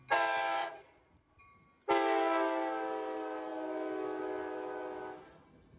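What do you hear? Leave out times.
Horn of an ACE commuter train's leading cab car at a level crossing.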